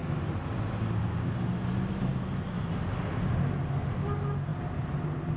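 Inside a city bus on the move: the engine's steady low drone with road and cabin noise.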